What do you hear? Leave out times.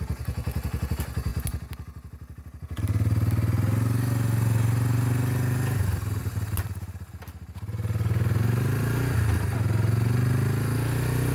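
An ATV's engine running as it is ridden along a bumpy grass trail.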